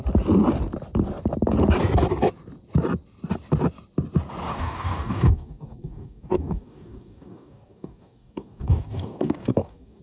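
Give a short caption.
Knocks, clicks and scrapes of a phone being set into a small model elevator car and its door being shut.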